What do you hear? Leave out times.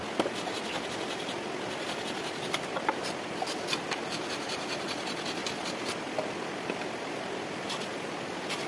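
A folding hand saw rasping through a thin wooden pole, with scrapes, clicks and knocks of poles being handled, over the steady rush of a stream.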